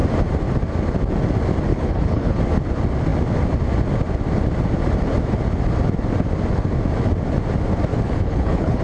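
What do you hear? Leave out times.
Bass boat running at speed over choppy water: a steady rush of wind on the microphone mixed with outboard engine and hull noise, with a faint steady whine above it.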